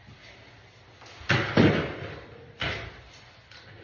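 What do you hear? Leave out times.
A few dull thumps and rustling handling noises from a person moving about and kneeling on a tiled floor.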